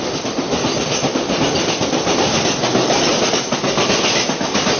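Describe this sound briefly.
A MEMU electric train running, heard at its open door: wheels clattering over the rail joints with a steady rush of wind and track noise. A container freight train rumbles and rattles past close alongside on the next track.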